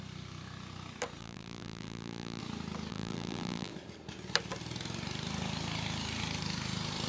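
Small engine running steadily with a low hum, slowly growing louder. Two sharp clicks come about a second in and just under four and a half seconds in.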